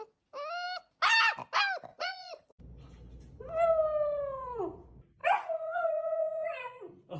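Puppies yipping and howling: about four short yips in the first couple of seconds, then two longer howls, each holding its pitch and dropping away at the end.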